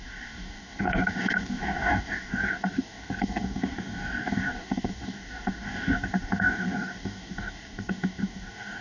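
A moose right at the microphone: irregular knocks, rustling and low rumbling that start suddenly about a second in and die away near the end, over a faint steady whine.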